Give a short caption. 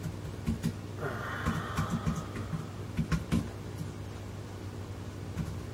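Typing on a slim Apple aluminium keyboard to enter a password: soft, irregular key clicks.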